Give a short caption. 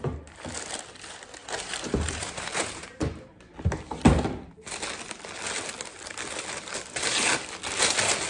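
Clothing packaging being handled and unwrapped, crinkling irregularly for most of the stretch, with a few dull knocks in between.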